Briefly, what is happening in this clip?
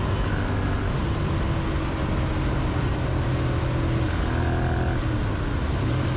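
2011 Ducati Monster 696's air-cooled L-twin engine and exhaust under way.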